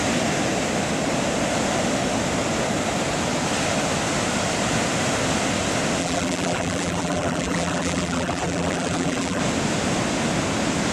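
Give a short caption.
Heavy surf breaking: a steady, even rush of waves and churning water.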